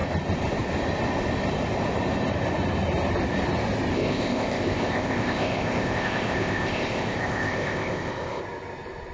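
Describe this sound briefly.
Passenger train coaches running past at speed.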